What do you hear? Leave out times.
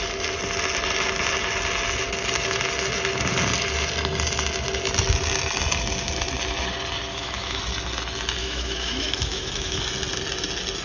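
Stick (MMA) welding arc crackling steadily as a coated electrode burns along a steel joint, with a steady electrical hum beneath.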